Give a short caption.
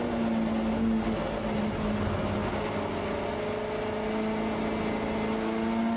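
A Ford Escort RS race car's 2.5-litre Millington Diamond Series four-cylinder engine, heard from inside the cabin. It holds high revs at speed.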